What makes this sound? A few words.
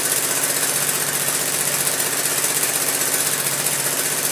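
ATV engine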